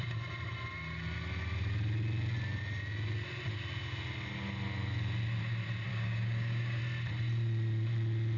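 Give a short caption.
1965 BTM Cheetah roadster's small-block Chevrolet V8 at racing speed, heard from the open cockpit.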